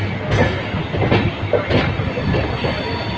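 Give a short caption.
Passenger train coaches rolling slowly over points and rail joints, wheels clattering at irregular intervals over a steady low rumble.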